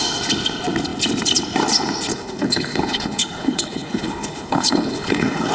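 Tennis serve and baseline rally: sharp racket-on-ball strikes about a second apart, with players' footsteps on the hard court. About five seconds in, the crowd starts cheering and applauding as the point ends.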